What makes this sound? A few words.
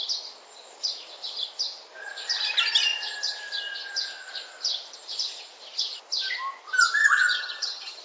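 oriole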